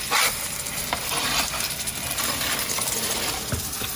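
Wood-fired brick oven's fire hissing and crackling steadily, with one short, loud scrape about half a second in as the metal pizza peel moves across the oven's stone floor.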